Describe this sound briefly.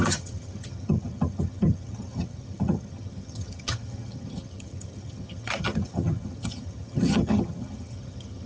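Masking tape being peeled off painted wood: short crackling tears and rustles in several bursts.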